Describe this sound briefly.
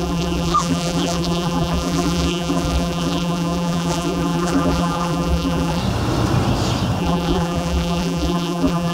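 Irish Terrier puppies moving about on grass, faint rustles and ticks.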